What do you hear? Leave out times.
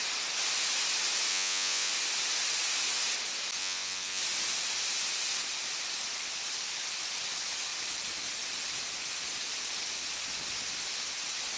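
Heavy hail falling hard, a dense steady hiss of ice stones pelting the ground.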